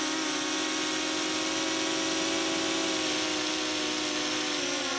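DJI Phantom 2 quadcopter's motors and propellers running steadily in flight, heard from the action camera on the airframe: a steady hum of several stacked tones with a hiss. The pitch eases down slightly near the end.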